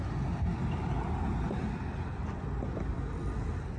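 Wind rumbling on the microphone, with three faint clicks about a second apart.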